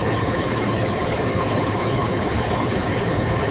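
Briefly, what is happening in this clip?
Hydraulic copper-chip briquetting press running, a steady machine hum with several steady tones.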